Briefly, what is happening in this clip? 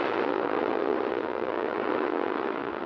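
Jet airliner's engines passing close by: a loud, steady rushing noise.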